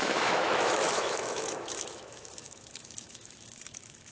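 A single shot from the EMF Pony Express, a Pietta-built single-action revolver firing .38 Special: a sharp crack followed by a long rumble that fades over about two seconds, with a few faint ticks after.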